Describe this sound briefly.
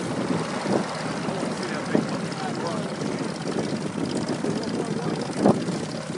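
The Goodyear blimp's propeller engines running on the ground, mixed with the voices of people standing nearby.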